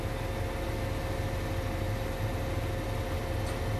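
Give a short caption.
Heavy diesel machinery of a concrete mixer truck and a Schwing truck-mounted concrete pump running steadily while the mixer feeds concrete into the pump's hopper. There is a constant low rumble with a steady higher whine over it.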